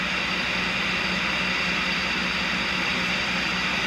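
A tool and cutter grinder's diamond wheel running steadily together with a shop vacuum pulling off carbide dust, giving an even hum and whir. A dressing stick is held against the 180-grit diamond wheel to clean it.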